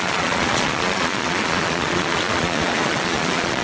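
Steady rushing of a mountain river flowing over a gravel and cobble bed.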